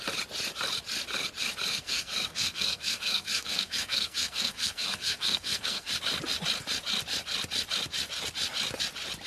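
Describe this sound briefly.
Bow drill friction fire: a wooden spindle, spun by a shoestring bow, grinding into a soft-wood hearth board.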